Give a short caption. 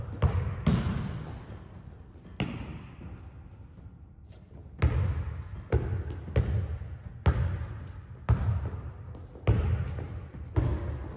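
Basketball being dribbled on an indoor court, the bounces echoing in the large gym.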